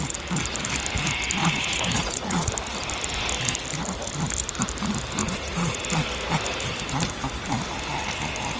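A small dog panting in quick, even breaths as it walks on a leash, with light pattering of steps on wet pavement.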